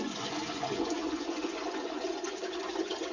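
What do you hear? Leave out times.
A 1.6-gallon-per-flush toilet flushing, its tank filled by hand with melted snow water. A few faint clicks come as the handle is worked.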